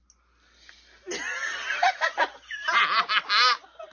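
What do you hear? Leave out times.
Several young women giggling and laughing in short bursts.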